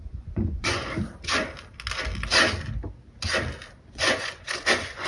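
A kitten scraping and digging in granular cat litter inside a plastic litter box: a run of about ten short, uneven rasping strokes, starting about a second in.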